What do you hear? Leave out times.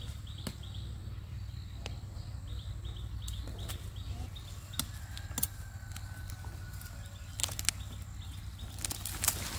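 Outdoor rural ambience: a steady low rumble under two runs of rapid high chirps.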